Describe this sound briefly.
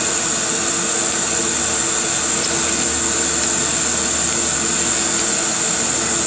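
CNC-converted 9x20 benchtop metal lathe running a turning pass on a bearing adapter: a steady motor and spindle whine with hiss.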